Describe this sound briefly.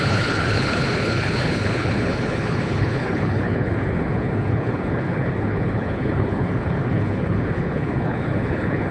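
Chevrolet Cruze running on the rollers of an end-of-line test booth, a steady noise of the car and the spinning rollers.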